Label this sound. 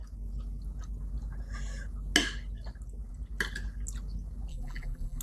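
cutlery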